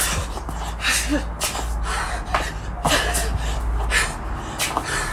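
A woman breathing hard from the exertion of burpees: sharp, noisy gasps and exhalations every half second to a second, over a steady low rumble.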